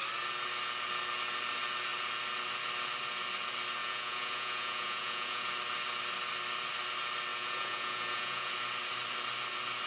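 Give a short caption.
Handheld electric drill running a tiny 1/16 inch bit into a small metal pin.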